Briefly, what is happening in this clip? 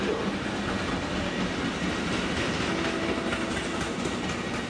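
Intermodal freight train of container and tank-container wagons passing at speed: a steady running noise of steel wheels on the rails, with light clicks as the wagons go by.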